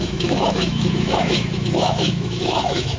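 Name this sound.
wok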